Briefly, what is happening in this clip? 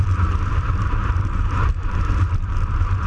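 Steady rushing wind on a bike-mounted action camera's microphone during a fast road descent, mixed with the hum of bicycle tyres on asphalt.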